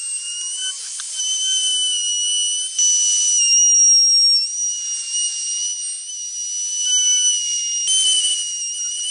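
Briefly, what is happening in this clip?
Trim router with a roundover bit cutting along the edges of a wooden box: a steady high-pitched whine that wavers slightly as the bit cuts.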